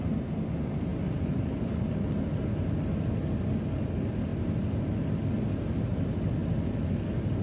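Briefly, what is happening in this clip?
Steady low engine rumble inside a Volvo city bus.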